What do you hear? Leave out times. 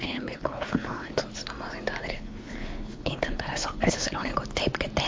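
Close-up whispering into a microphone, broken by many short clicks and taps from handling a roll of masking tape near it.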